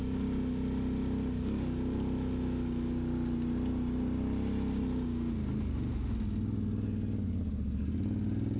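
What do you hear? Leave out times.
Can-Am Outlander 850 XMR ATV's V-twin engine running under varying throttle.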